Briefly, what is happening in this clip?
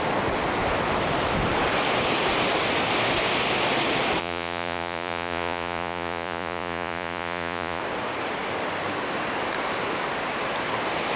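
Ocean surf washing onto a sandy beach: a steady hiss of waves that swells and eases slowly, with two broad swells.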